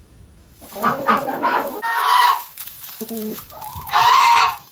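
Domestic chickens clucking and calling, starting about a second in, with two louder, drawn-out calls among the shorter clucks.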